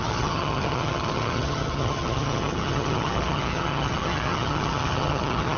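Motorcycle under way, picking up to about 50 km/h: a steady rush of wind over the handlebar-mounted camera's microphone, with the engine's low drone underneath.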